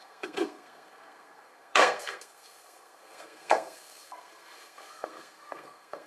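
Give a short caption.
Plastic paint bucket lid pried open with several sharp snaps and knocks.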